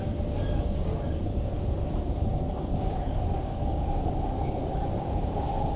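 MTR K-stock electric train running between stations, heard from inside the carriage: a steady rumble of wheels on track, with a tone that rises slightly and grows over the last few seconds.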